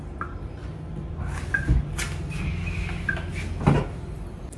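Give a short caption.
A few light clicks and knocks as a table knife and stainless steel bowls are handled on a steel sink drainer, over a faint low hum.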